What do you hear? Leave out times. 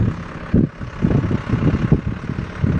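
John Deere 6420 tractor's six-cylinder diesel engine running as the tractor drives across the field, heard from a distance. Gusty wind buffets the microphone in irregular low rumbles that come and go throughout and are often louder than the engine.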